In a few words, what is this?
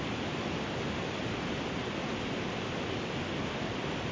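waterfall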